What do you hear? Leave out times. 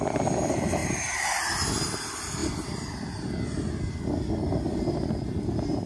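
Stinger 90 radio-controlled jet's electric ducted fan whining in flight as it passes.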